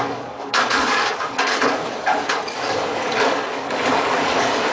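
Truck-mounted crane overturning on a dock as the boat it was lifting drops into the water: a run of loud crashes and bangs over a continuous noisy wash.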